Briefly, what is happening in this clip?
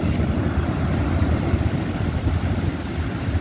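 Surf breaking on a sandy beach, with wind rumbling on the microphone.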